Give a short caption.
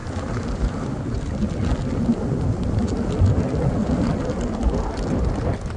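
Skis sliding and hissing over soft fresh snow.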